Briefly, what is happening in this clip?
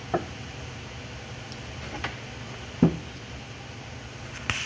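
Workshop room tone: a steady low hum, broken by a few light knocks and clicks as things are handled on the workbench.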